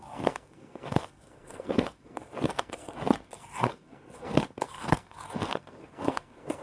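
A person chewing a mouthful of crushed ice, crunching it between the teeth in steady bites about one and a half times a second, picked up close by a clip-on microphone.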